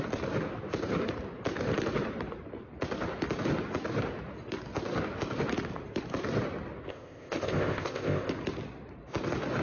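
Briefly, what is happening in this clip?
Aerial fireworks display.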